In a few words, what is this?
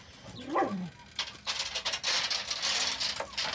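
dog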